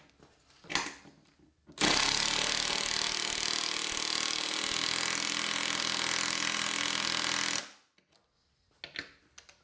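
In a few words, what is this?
impact driver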